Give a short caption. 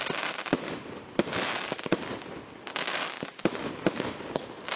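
Aerial fireworks display: a rapid barrage of pops and bangs from shells and crackling stars. It comes in several dense bouts broken by brief lulls.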